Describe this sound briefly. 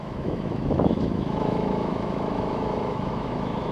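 Motorcycle engine running steadily on the move, with a vehicle horn tooting briefly.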